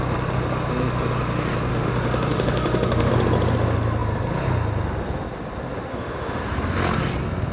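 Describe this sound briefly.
Motorcycle engine running steadily under way, with road and wind noise.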